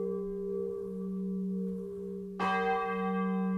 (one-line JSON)
{"title": "Gallardon, France - Gallardon bell", "date": "2010-04-08 12:01:00", "description": "The bell of the magnificent Gallardon church.", "latitude": "48.53", "longitude": "1.69", "timezone": "Europe/Paris"}